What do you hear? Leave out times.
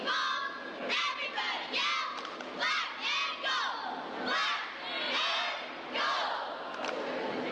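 Cheerleaders shouting a rhythmic chanted cheer.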